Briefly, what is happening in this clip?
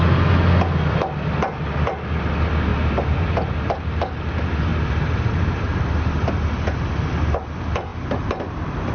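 Irregular sharp knocks and taps from hand work on crossing gate hardware.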